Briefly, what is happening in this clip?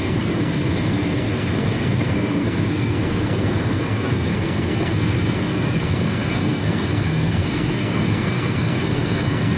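Freight train passing close by, its wagons rumbling and clattering along the rails.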